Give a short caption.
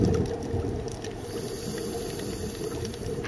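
Underwater sound of a scuba diver breathing through a regulator.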